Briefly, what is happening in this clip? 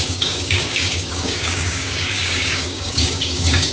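Water spraying steadily from a handheld shower head onto a wet cat in a tub, with small rises and dips in the hiss as the spray moves.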